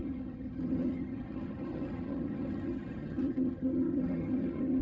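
Four-stroke Kawasaki KX250XC dirt bike engine being ridden hard, its revs rising and falling with throttle and gear changes. Quick up-and-down revs come in the last second or two.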